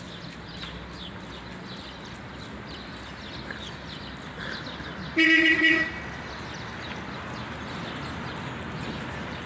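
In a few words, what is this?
vehicle horn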